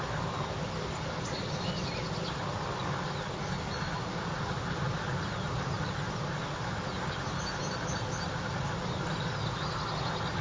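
Outdoor ambience: a steady low background rumble, with faint high chirps and short trills of small songbirds now and then.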